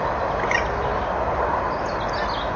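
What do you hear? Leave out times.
Steady hum of a dense swarm of small flying insects, with a few faint, short high bird chirps over it.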